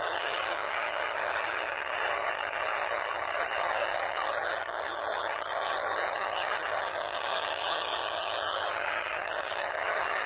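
Steady static hiss from a Motorola handheld two-way radio's speaker.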